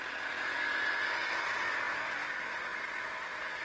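Steady, fairly quiet wind and road noise from a moving RS125FI motorcycle, with the engine faintly humming underneath.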